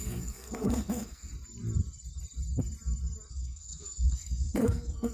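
Night insects, crickets, trilling steadily in a high band. Over them come scattered rustles and short knocks of hands handling a nylon cast net in dry grass, the loudest about four and a half seconds in.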